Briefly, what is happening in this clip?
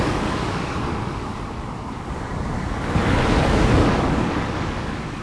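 Ocean waves.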